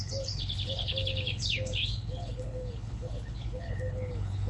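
Birds singing: a fast, high trill and a falling whistle in the first two seconds, over short low warbling notes that repeat two or three times a second.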